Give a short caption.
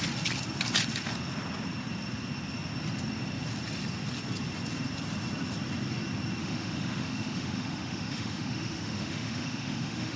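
Steady outdoor low rumble with a constant thin high-pitched whine.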